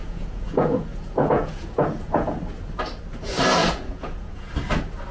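Wooden display furniture being handled and pushed into place: several short knocks, then a louder, longer rasp a little past the middle.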